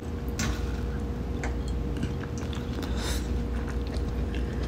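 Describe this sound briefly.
Close mouth sounds of someone biting and chewing pieces of sauce-coated egg from an egg boil.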